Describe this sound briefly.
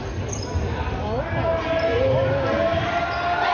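Basketball dribbled on a hardwood gym floor during play, with spectators talking close to the microphone, echoing in a large gymnasium.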